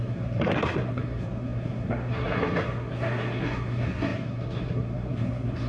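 A kitchen cupboard door knocks shut about half a second in, followed by faint handling sounds over a steady low hum.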